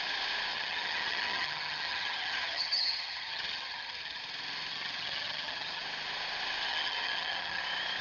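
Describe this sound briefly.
Go-kart running at speed, heard from onboard: a steady mechanical whirring and rattling.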